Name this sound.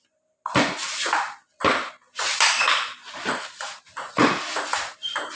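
table tennis ball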